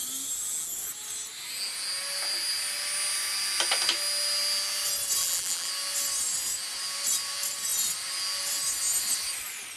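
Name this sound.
rotary tool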